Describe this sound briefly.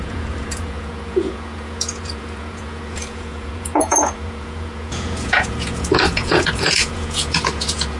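Rusty steel gun parts being handled and worked in a bench vise, with small metal clicks and clinks and a screwdriver scraping at a coil spring.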